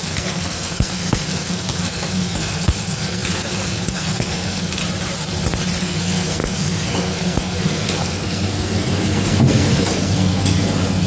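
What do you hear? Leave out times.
Onions and tomato pieces sizzling in hot oil in a metal kadai while a metal spatula stirs them, clicking and scraping against the pan at irregular moments.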